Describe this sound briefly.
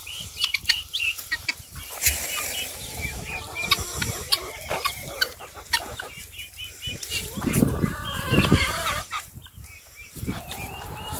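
Helmeted guinea fowl and chickens calling as the flock forages: a steady stream of short, high, repeated chattering calls and clucks.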